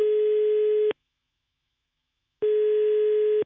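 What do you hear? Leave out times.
Telephone number being dialled: about fifteen short touch-tone (DTMF) beeps in quick groups.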